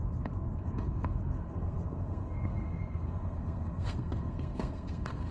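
A handful of sharp tennis ball impacts, spaced irregularly, the loudest about four and a half seconds in, over a steady low rumble.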